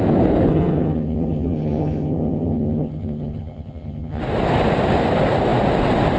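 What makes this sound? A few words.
motorcycle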